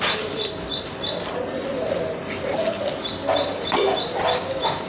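Spatula scraping and knocking against a kadhai as a thick paneer-and-condensed-milk mixture is stirred, with one sharper knock about four seconds in. A bird chirps in quick repeated runs in the background, at the start and again from about three seconds in.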